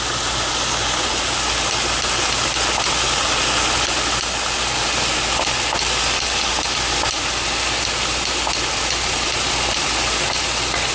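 Mushrooms sizzling in a non-stick frying pan at medium heat as chopped kale goes in: a steady hiss with frequent sharp crackles and pops.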